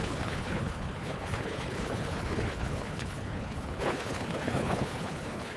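Strong wind buffeting the microphone in a steady, loud rush with a heavy low rumble, and a few faint clicks about halfway through.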